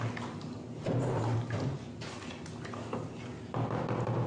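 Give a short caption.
Wooden spoon stirring a thin milk-and-egg batter in a plastic bowl.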